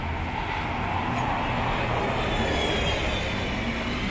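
Street traffic noise: a passing vehicle swells to its loudest about two seconds in and then fades, over a steady low hum of traffic.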